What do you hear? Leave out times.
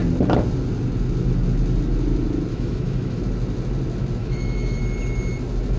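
Steady low electrical hum of bench equipment.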